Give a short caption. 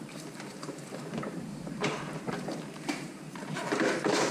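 Handling of an electric hand mixer and spatula in a bowl of cream cheese frosting: scattered light knocks and scrapes.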